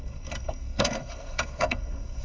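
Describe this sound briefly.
A few sharp metallic clicks and clacks.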